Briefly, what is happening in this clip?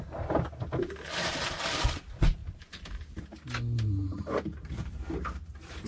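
Scattered knocks and clunks.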